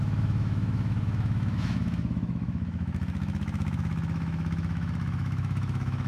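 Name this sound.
tractor engine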